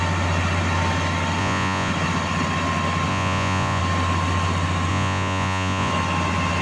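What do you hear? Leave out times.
A track-laying machine's heavy engine running steadily: a deep, even drone with a thin steady whine above it.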